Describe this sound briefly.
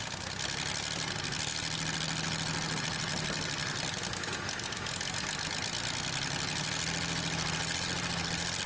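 Chrysler industrial 218 flathead six in a Worthington tractor running steadily at idle, just started for the first time in decades with oil in its cylinders, and clearing up and running better.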